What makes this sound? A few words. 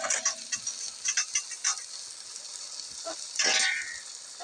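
sizzle and utensils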